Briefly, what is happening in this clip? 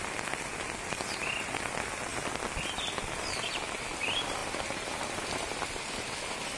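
Steady rain falling.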